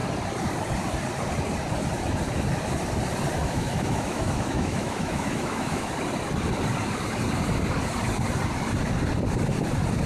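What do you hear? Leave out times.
Floodwater rushing and churning through the open sluice gates of a river barrage: a steady, loud wash of white water, with wind buffeting the microphone.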